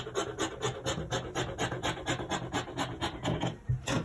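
Fabric scissors cutting through cloth on a wooden table: a quick, even run of snips that stops shortly before the end.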